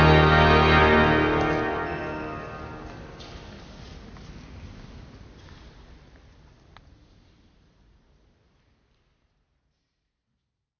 Organ in the Église Saint-Gervais-Saint-Protais, Paris. Binaural recording